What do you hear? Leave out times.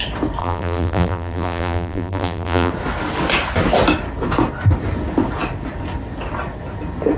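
Close-up chewing and eating sounds: irregular crunches, smacks and small clicks as crispy fried pork belly (liempo) is eaten by hand with rice.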